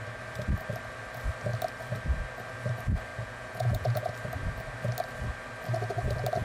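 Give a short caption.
Computer keyboard keys and mouse buttons clicking irregularly in quick, scattered taps as shortcuts are pressed, faint over a steady low hum.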